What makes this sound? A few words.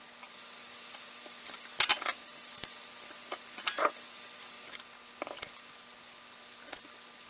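circuit board handling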